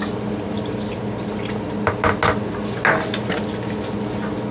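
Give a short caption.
Plastic cling wrap crinkling as it is peeled off a bowl.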